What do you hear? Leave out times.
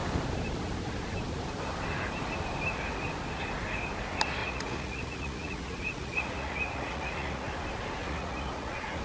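A flock of northern lapwings calling in flight: many short calls overlapping in a steady chatter, over a low steady rumble.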